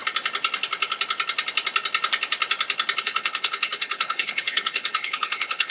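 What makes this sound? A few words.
machine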